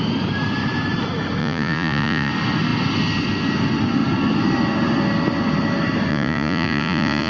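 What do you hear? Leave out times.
Boeing 737-800's two CFM56 turbofan engines spooling up to takeoff thrust.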